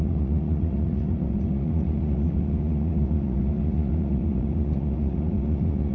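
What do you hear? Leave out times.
Tour coach cruising at motorway speed, heard from inside the cabin: a steady low drone of engine hum and road rumble.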